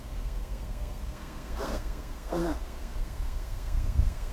welschen ennest, hagener str, bahnübergang
an bahnübergang, nachmittags, wartend, ein fahrradfahrer schneuzt sich, durchfahrt einer einzelnen lok - aufnahme aus offenem pkw dach
soundmap nrw: social ambiences/ listen to the people - in & outdoor nearfield recordings